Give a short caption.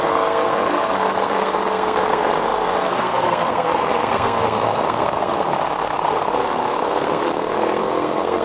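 Motorcycle engine heard onboard while riding, its revs rising and falling again and again as it accelerates out of bends and eases off into them, over a steady rush of wind.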